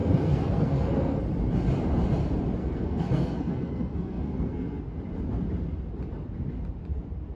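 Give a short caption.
Kyoto Municipal Subway 10 series electric train pulling out of the station, its wheels rumbling and clacking on the rails.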